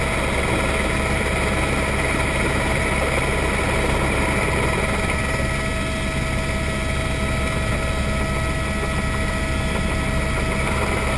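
Helicopter in flight, heard from inside the cockpit: a steady engine and rotor drone with several constant whining tones over a low rumble and hiss.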